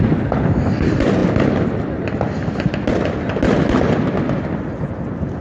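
New Year's Eve fireworks and firecrackers going off all around: an irregular string of sharp bangs and cracks over a continuous background of more distant explosions, thinning out near the end.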